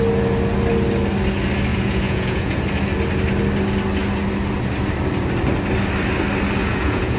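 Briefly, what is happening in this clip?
Diesel locomotive engine idling steadily, a constant low hum with a rumble underneath.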